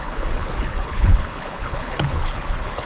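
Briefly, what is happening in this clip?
Paddling a small boat on a river: paddle strokes and water splashing and trickling, with a few sharp knocks.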